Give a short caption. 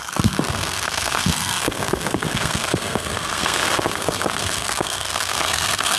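Fireworks display: dense rapid crackling, pops and bangs from ground fountains and aerial shells bursting, going on without a break.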